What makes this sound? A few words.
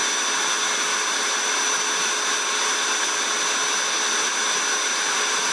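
electric drill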